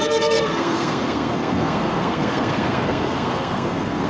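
A vehicle horn blares as one steady note for the first half-second or so. After that come the steady wind and road noise of a Honda TMX155 motorcycle riding through traffic.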